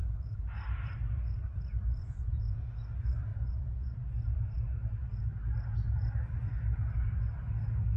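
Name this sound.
cricket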